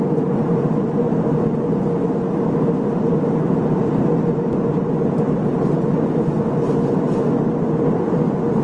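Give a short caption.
Airliner cabin noise in flight: a steady rushing drone of engines and airflow, with a constant hum running through it.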